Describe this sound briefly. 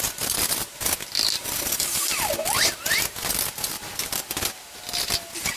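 A brush scraping and dabbing wet tile grout onto a rough cement-coated styrofoam rock surface, in quick repeated strokes.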